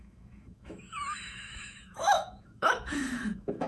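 A woman's short, gasping bursts of laughter, three of them in the second half, after a faint wavering high sound about a second in.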